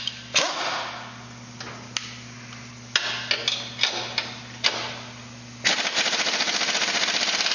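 Scattered clicks and knocks over a steady low hum. About five and a half seconds in, a pneumatic impact wrench starts hammering rapidly and evenly for a couple of seconds, running down the bolt that holds the water valve in the transplanter's steel frame.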